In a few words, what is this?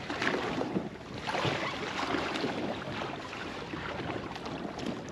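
water splashing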